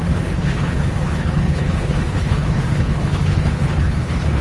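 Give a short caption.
A ferry's engines running with a steady low drone, with wind buffeting the microphone over it.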